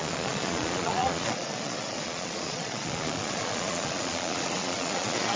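Shallow, fast stream rushing and churning over rocks, a steady noise of running water that drops a little in level about one and a half seconds in.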